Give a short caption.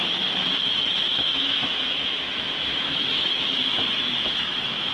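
Railway passenger coaches rolling slowly past with a steady, high-pitched squeal from their steel wheels, broken by a few sharp clicks over the rail joints.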